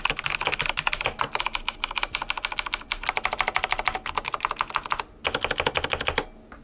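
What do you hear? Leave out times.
Fast typing on a series of Razer Blackwidow mechanical keyboards, one short clip after another with abrupt changes between them.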